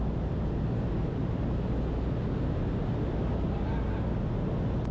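Steady, loud drone of a C-47 Skytrain's piston engines and propellers heard inside the cabin, with wind rushing past the open jump door.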